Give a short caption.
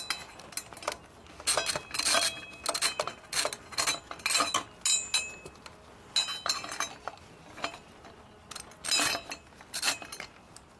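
Metal tools and exhaust parts clinking and clicking irregularly as motorcycle exhaust header pipes are worked on, some clinks ringing briefly.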